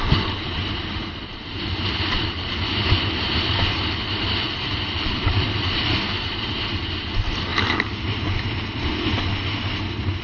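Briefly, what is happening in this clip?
Wind blowing across the camera microphone, mixed with the rush and slap of water against a windsurf board sailing fast in strong wind.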